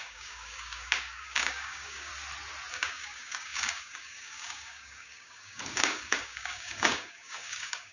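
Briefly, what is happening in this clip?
Cardboard box flaps and bubble-wrapped packaging being handled and pulled open by hand: irregular rustling, scraping and crinkling with many sharp crackles.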